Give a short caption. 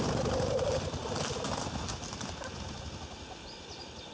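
Male black grouse at a lek.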